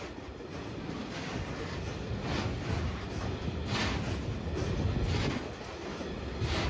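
Freight train of Network Rail hopper wagons passing close by: a steady low rumble of steel wheels on rail, with a clatter about every second and a half as each set of wheels crosses the rail joints.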